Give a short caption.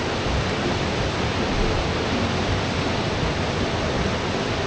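Nachi Falls, a tall single-drop waterfall, giving a steady rush of falling water.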